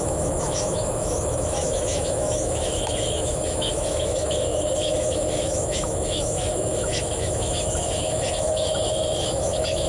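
Steady, continuous chirring of crickets and other insects, with one faint click about three seconds in.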